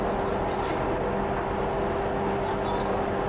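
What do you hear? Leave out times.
Steady drone of a ship's machinery: a constant hum with an unchanging low tone that never rises or falls.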